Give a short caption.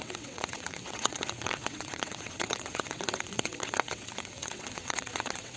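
Steady rain falling, with many individual drops ticking irregularly throughout.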